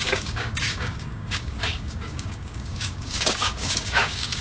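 Belgian Malinois panting hard in short, irregular breaths, about two to three a second, over a steady low rumble.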